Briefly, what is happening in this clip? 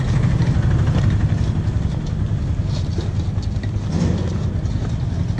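Steady low rumble of street traffic.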